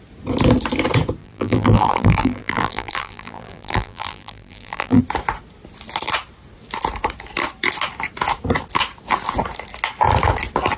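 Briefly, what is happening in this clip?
A plastic toy dagger digging into stiff, sticky slime packed in a toy treasure box: irregular close-up squelching, crackling and tearing sounds.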